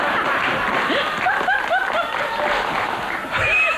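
Studio audience laughing, with some clapping mixed in.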